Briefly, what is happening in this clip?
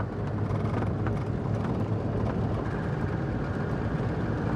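Land Rover Defender Td5 driving along a rough, patched country lane: a steady, loud rumble of its five-cylinder diesel engine and road noise.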